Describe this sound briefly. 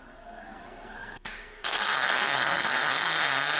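MIG welding arc tacking sheet-metal parts.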